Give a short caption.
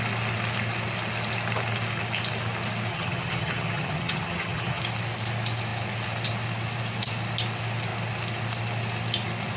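Batter-coated banana pieces frying in hot oil in a pan: a steady sizzle with scattered small pops and crackles.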